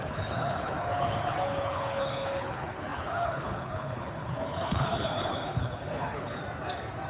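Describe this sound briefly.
Echoing ambience of a busy volleyball hall: voices of players and spectators from many courts, with sharp thumps of volleyballs being hit and landing.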